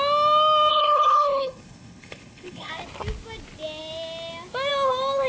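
A child's voice: a long, held, high-pitched cry lasting nearly two seconds, a shorter held note a couple of seconds later, then a run of broken, wavering cries near the end.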